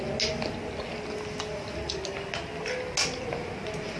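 Eating rice and curry by hand: a few sharp, short clicks and smacks from fingers working the food and the mouth, the loudest about three seconds in.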